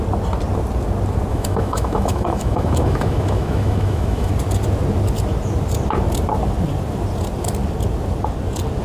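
Knife cutting peeled elephant foot yam into small pieces by hand, giving scattered, irregular light clicks and taps as the blade goes through and pieces drop onto a steel plate, the loudest about five and a half seconds in.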